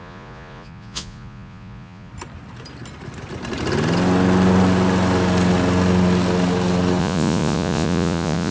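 Craftsman walk-behind gas lawn mower engine starting about three and a half seconds in, rising quickly to speed and then running steadily as it is pushed across the grass.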